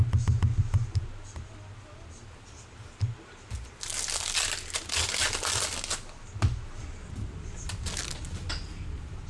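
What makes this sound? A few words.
card pack wrapper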